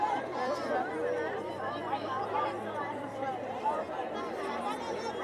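Crowd chatter: many voices talking at once, overlapping into a steady babble with no single speaker standing out.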